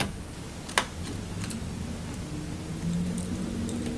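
Two sharp clicks about a second apart, then a few fainter ticks: a small screwdriver clicking against tiny screws and the metal SSD bracket inside an open laptop.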